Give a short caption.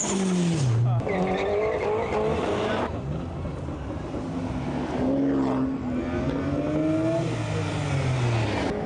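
Car engines revving over and over as cars drive slowly past.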